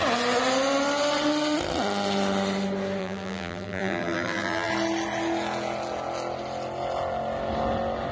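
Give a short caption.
Subaru STI drag car's engine accelerating hard down the strip, its pitch rising in steps through several upshifts.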